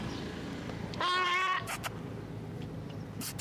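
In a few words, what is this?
goat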